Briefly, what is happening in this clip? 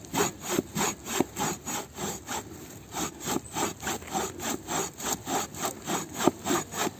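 Silky hand saw cutting through a thick log.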